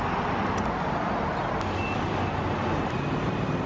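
Steady road-traffic rumble and hiss, with a few faint clicks about one and two seconds in as a pickup's fuel cap is unscrewed.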